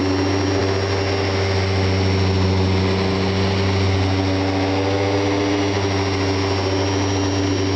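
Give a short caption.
Festool Rotex sander with its dust extraction hose attached, running steadily on hardwood with fine-grit abrasive.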